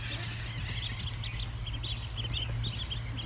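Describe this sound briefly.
A brood of three-day-old ducklings peeping, many short high peeps overlapping in a steady stream.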